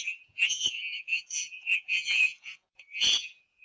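Garbled, tinny audio coming through an online meeting connection: choppy chirping bursts in which no words can be made out.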